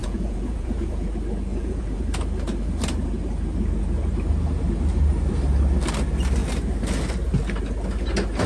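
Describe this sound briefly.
Steady low hum of aquarium equipment running in a fish room, with scattered clicks.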